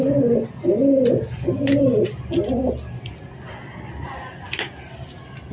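A dove cooing, several soft coos in a row that stop about two and a half seconds in, then a single sharp click near the end.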